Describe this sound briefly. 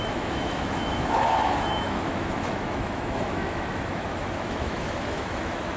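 Rail yard switcher's engine running steadily as it moves stored cars.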